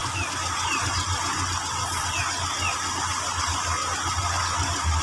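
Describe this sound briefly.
Daihatsu Zebra Espass 1.3 carbureted engine idling roughly, with an uneven low pulsing. The mechanic says one spark plug seems dead and the fuel and carburetor are dirty, so the engine is not running normally.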